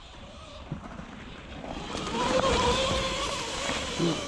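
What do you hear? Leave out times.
Cake Kalk OR electric motocross bike's electric motor whining, rising and falling in pitch with speed, over tyre noise on a leaf-covered dirt trail.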